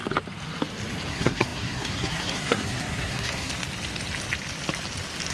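Heavy rain falling, a steady hiss with scattered sharp ticks.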